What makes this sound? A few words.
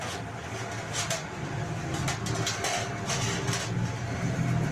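vehicle engine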